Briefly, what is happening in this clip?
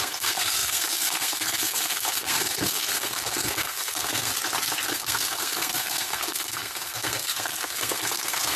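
Crab sticks frying in vegetable oil in a non-stick frying pan: a steady, dense sizzling crackle of spattering oil, with light clicks of wooden spatulas as the sticks are turned.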